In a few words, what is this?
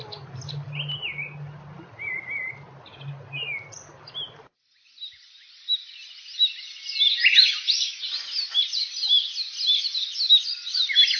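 birds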